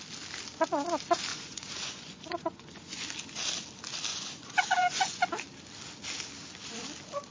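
Hens clucking in short bursts of calls, with a longer run of clucks near the end, as they peck salami from a hand. Dry leaf litter crackles underneath throughout.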